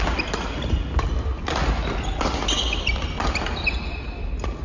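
Doubles badminton rally: rackets strike the shuttlecock in sharp clicks roughly every half second to a second, with sports shoes squeaking on the wooden court floor between the shots.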